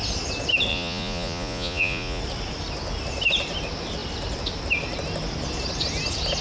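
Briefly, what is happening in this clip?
Forest bird ambience.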